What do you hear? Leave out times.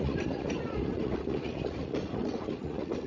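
Awam Express passenger train rolling into a station: a steady rumble of the coaches with the clickety-clack of wheels over rail joints and points.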